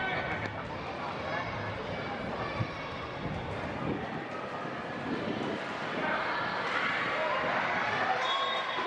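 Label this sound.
crowd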